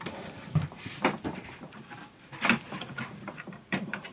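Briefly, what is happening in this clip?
Scattered small clicks, taps and rustling of hands handling a graphics card and metal PC case parts.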